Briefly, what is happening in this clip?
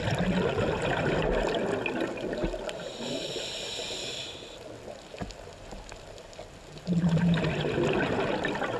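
Scuba diver breathing through a regulator underwater.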